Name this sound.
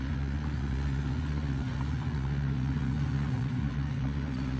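diesel engine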